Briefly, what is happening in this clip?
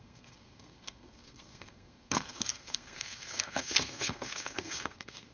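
Plastic film and paper packaging from an iPad 2 box crinkling and tearing as it is handled.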